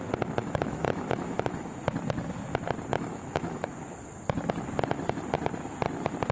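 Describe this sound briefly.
Aerial fireworks: a few scattered pops.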